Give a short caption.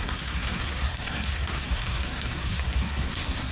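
Batter-coated perilla-leaf pancake frying in oil in a frying pan.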